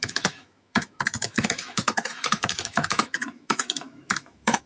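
Rapid typing on a computer keyboard, quick runs of keystrokes with a short pause about a second in, thinning to a few last taps near the end: a shell command being typed.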